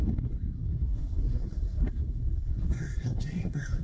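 Strong wind buffeting the microphone, a loud, continuous low rumble. A voice calls out near the end.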